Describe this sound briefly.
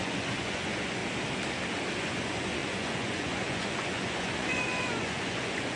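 Steady rush of creek water pouring over a small waterfall and rapids, an even, unbroken roar.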